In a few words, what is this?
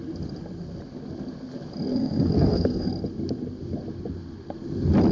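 wind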